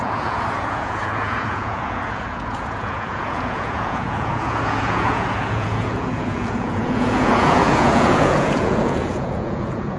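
Road traffic: vehicles passing on a highway, a steady rush of tyre and engine noise that swells as one goes by about eight seconds in and then fades.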